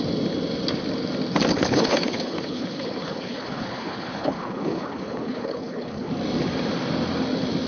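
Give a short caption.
Continuous rolling road noise from a bicycle ride along a city street, mixed with car traffic, with a few sharp clicks and rattles at intervals.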